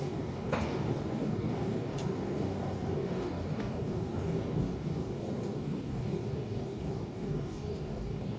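Interior running noise of a ZiU-682GM1 trolleybus under way: a steady rumble of the moving vehicle and its body, with a couple of sharp clicks or rattles about a half and two seconds in.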